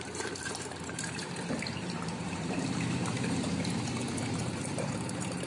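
Tender coconut water trickling out of a small punched hole in the coconut into a plastic cup, a steady pour that grows louder as the cup fills. A single knock near the end.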